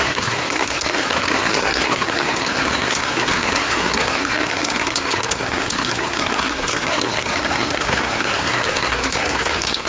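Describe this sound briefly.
Steady rain falling on a wet wooden deck and splashing into shallow puddles on the boards: a constant hiss with many sharp single drop ticks scattered through it.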